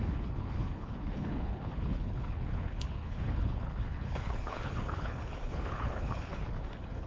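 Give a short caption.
Wind rushing over the camera microphone on a moving mountain bike, over a steady low rumble from the bike rolling along the trail, with a couple of faint clicks.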